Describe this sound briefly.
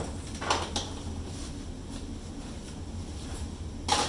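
Scattered light clicks and knocks of small plastic paint cups being handled and set down, five or so in all.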